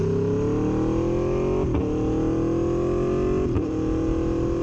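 2017 Aprilia Tuono V4 1100 Factory's V4 engine with an SC Project CRT exhaust, accelerating hard through the gears. The pitch climbs and drops briefly at two quick upshifts, about two seconds in and again near four seconds, then holds.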